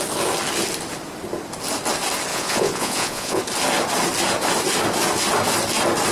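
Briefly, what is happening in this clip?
A rolled bundle of bubble wrap and towel being rolled back and forth under the palms on a board, a rhythmic rubbing swish with bubble-wrap crinkle. This is the rolling stage of wet felting a wool cone. A few sharp clicks come through now and then.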